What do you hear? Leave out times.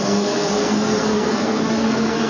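A Moscow metro 81-717/714 "Nomernoy" train pulls into the station and slows to a stop, with rumbling wheels on the rails and a whine from its electric traction motors.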